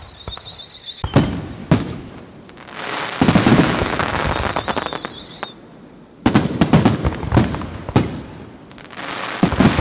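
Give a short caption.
Aerial fireworks display.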